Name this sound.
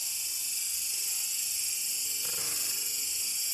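insects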